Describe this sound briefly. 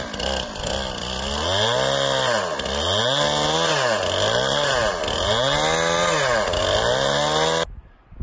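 Two-stroke chainsaw running and cutting into a tree trunk.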